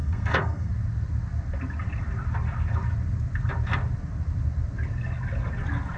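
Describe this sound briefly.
Wind buffeting the microphone as a steady low rumble.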